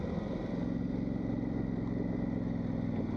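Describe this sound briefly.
Polaris Sportsman 850 ATV's parallel-twin engine running under way.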